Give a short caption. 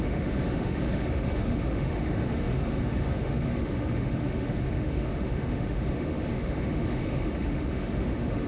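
Steady low rumble of a car's engine and tyre noise, heard from inside the cabin while driving at speed.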